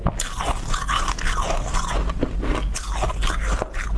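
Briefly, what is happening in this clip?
Close-miked crunching and chewing of a mouthful of shaved ice: continuous crackling bites.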